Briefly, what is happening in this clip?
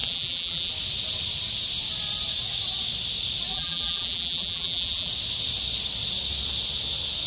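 Dense, steady high-pitched chorus of insects shrilling without a break, with a faint low rumble beneath.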